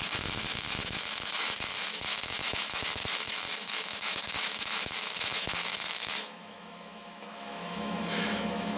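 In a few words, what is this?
MIG welder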